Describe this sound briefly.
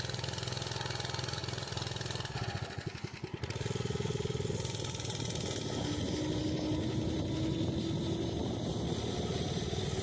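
Mini bike's small engine running under way, its note shifting with the throttle, with stretches of wind noise on the microphone.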